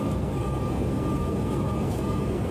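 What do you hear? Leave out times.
Steady in-cabin noise of a Bombardier CRJ-900 regional jet in flight: its rear-mounted General Electric CF34 turbofans and rushing air make a dense low rumble, with a steady high whine running over it.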